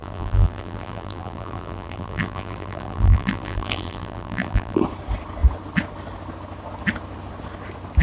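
Light taps and clicks from typing letters on a smartphone's on-screen keyboard, about a dozen spaced irregularly, over a faint steady high-pitched whine.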